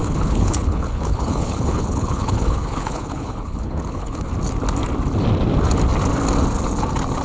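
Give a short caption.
Mountain bike riding fast down a dirt trail: wind rushing over the camera's microphone and tyres rolling on dirt, with scattered clicks and rattles from the bike. The rushing swells louder in two stretches.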